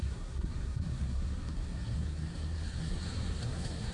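Off-road vehicle engine idling steadily, with two short knocks about half a second and a second in.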